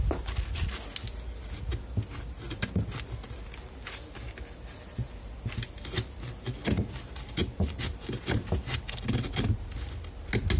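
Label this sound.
knife scraping wood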